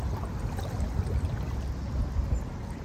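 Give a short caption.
Small lake waves lapping and washing onto a sandy shore, over a low, uneven rumble of wind on the microphone.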